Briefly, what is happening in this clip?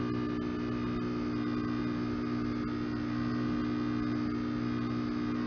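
Riehle torsion testing machine's electric drive humming steadily while it unloads the specimen back toward zero load.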